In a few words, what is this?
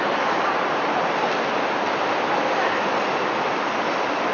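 escalator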